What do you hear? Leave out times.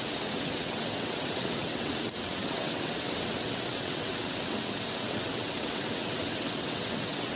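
Waterfall rushing.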